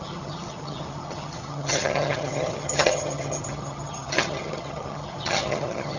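Plastic track-ball cat toy clacking as a kitten paws at it: four sharp clacks, about a second apart, over a steady low hum.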